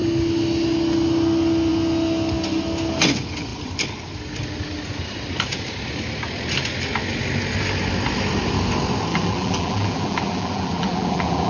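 A level crossing's faulty alarm gives a steady single tone as the barrier rises, then cuts off with a sharp clunk about three and a half seconds in. A few scattered clicks follow, then a pickup truck's engine and tyres grow louder as it drives over the crossing near the end.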